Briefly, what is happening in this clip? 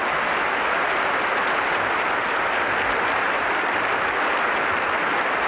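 Large theatre audience applauding steadily.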